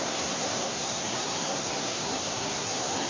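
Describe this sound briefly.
Rain-swollen waterfall pouring into a rocky stream: a loud, steady rush of falling and churning water.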